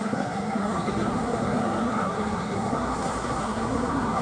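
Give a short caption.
Class 159 diesel multiple unit's underfloor Cummins diesel engines idling steadily.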